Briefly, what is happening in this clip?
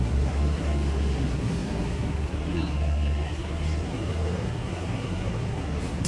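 Steady city street traffic: engines of passing vehicles.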